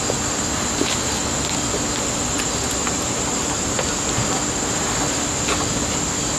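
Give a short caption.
Crickets chirping in a continuous, steady high-pitched trill, with a few faint scattered clicks.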